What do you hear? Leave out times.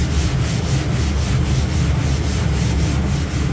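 Hand block-sanding of a car's epoxy-primed steel rear quarter panel with 180-grit sandpaper.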